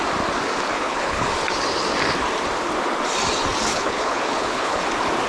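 Steady rushing of a shallow river flowing over a stony riffle, with a single brief click about one and a half seconds in.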